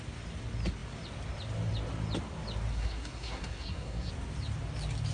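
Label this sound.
digging bar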